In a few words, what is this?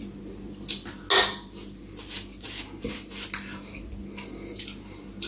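drinks can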